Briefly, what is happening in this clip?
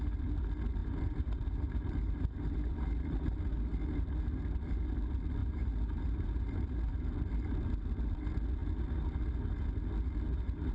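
Steady wind rumble over a GoPro action camera's microphone on a moving bicycle, heavy in the low end.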